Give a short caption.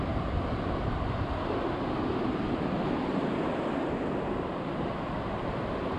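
Waves breaking and washing in over shallow beach water: a steady rush of surf, with wind buffeting the microphone.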